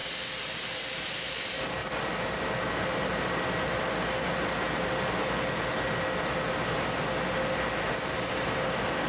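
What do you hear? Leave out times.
Tanaka 6 kW laser cutting machine running on 1/4-inch mild steel.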